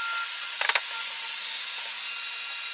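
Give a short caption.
Handheld electric heat gun running with a steady blowing hiss. It is warming a chainsaw crankcase half to about 300–325 °F so a new main bearing can be dropped into its seat.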